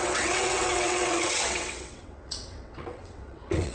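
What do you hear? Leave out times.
Electric stand mixer beating farmer's cheese.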